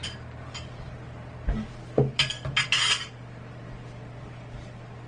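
Plastic ice cream tubs and tableware being handled on a dining table: two light clicks, a thump just before two seconds in, then a quick cluster of knocks and clinks.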